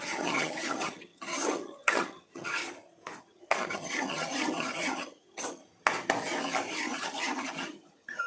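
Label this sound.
spoon scraping pan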